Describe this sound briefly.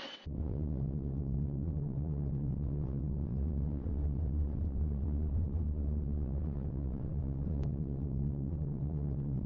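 Loud, steady low rumble inside an airliner cabin during descent: engine and airflow noise heard through the fuselage.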